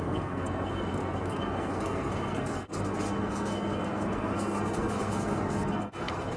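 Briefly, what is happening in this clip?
A van driving on the road, heard from inside the cab: a steady engine hum with tyre and wind noise. It breaks off briefly several times where short clips are joined.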